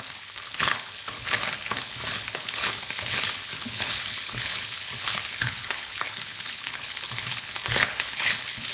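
Minced beef with freshly added diced carrots and celery sizzling in a hot frying pan, with a wooden spoon stirring and scraping through it in many short strokes.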